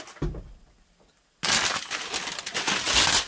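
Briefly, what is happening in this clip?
Thin plastic wrapping crinkling and rustling as it is pulled off a refrigerator and handled. It comes in three spells with pauses between.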